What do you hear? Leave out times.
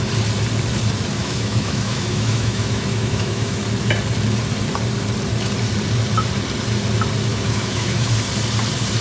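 Sliced meat and vegetables sizzling as they stir-fry in hot oil in a nonstick wok.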